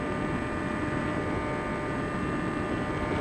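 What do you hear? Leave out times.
R-Planes Pioneer FPV model plane's motor and propeller whining steadily in flight, heard from on board with wind noise over the microphone.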